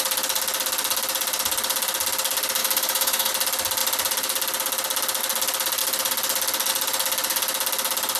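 Film projector running: a fast, even mechanical clatter from the film-advance mechanism, with a steady hum under it.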